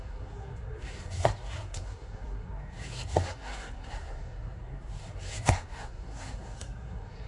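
Kitchen knife cutting tomato wedges on a wooden chopping board: three sharp knocks about two seconds apart as the blade goes through and hits the board, with faint slicing and scraping between them.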